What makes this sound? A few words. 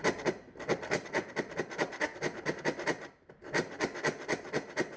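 file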